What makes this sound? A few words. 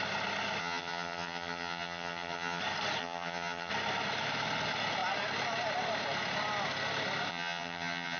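off-road vehicle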